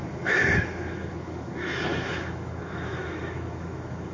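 A short sharp breath out through the nose close to the microphone, about half a second in, then fainter breathing.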